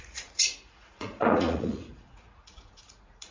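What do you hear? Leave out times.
A wooden batten being handled and knocked against the insulated hull wall: a series of separate wooden knocks and thuds.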